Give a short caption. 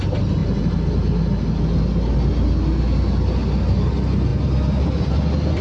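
LiAZ 5292.65-03 bus heard from inside the passenger cabin: a deep engine and drivetrain rumble with road noise as the bus pulls away.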